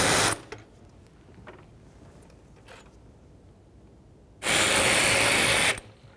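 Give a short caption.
Power ratchet spinning out the four 10 mm bolts that hold a throttle body to the intake.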